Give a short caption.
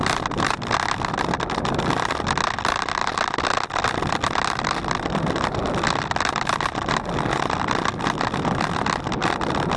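Steady rushing noise of a bicycle in motion, with frequent small rattles and clicks.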